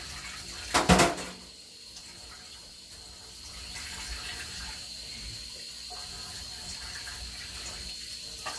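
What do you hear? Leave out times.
Water running from a kitchen tap into the sink while things are rinsed and handled.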